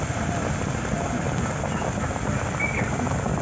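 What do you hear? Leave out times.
Sweetened amra (hog plum) chutney boiling hard in a pan: thick foamy sugar syrup bubbling and popping steadily.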